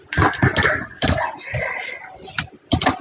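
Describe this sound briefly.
Sharp, separate clicks at a computer, about seven of them in irregular clusters.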